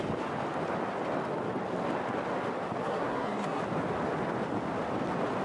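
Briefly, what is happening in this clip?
Wind blowing across the microphone together with the wash of choppy water, a steady rushing noise.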